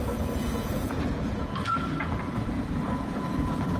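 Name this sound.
streetcar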